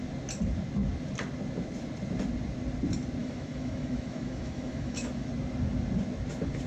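Scattered light clicks and knocks of parts being handled in a pickup's engine bay, over a steady low machine hum.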